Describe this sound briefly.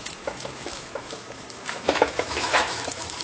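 Gloved hands squeezing and kneading sticky minced pork meatball paste: a dense run of small wet squelches and crackles, busiest in two spells.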